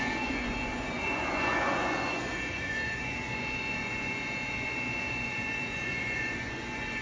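15 HP HSK router spindle of an Anderson Maxxis 3116 NC 5-axis CNC router, running free with a steady high whine. Near the end the whine falls in pitch as the spindle begins to spin down.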